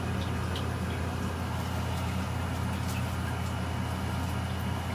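Steady low hum of a running machine, even throughout, with a few faint small clicks over it.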